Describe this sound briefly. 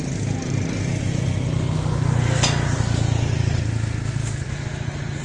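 A small engine running steadily with a low hum. A few light clicks and crackles come from oranges and a plastic bag being handled.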